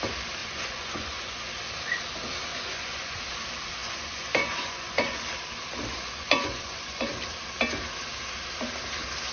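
Chicken and the Cajun 'holy trinity' (onion, celery, bell pepper) with garlic sizzling in a metal pot as they sauté down soft. A wooden spoon stirs them, and in the second half its strokes knock and scrape against the pot about every two-thirds of a second.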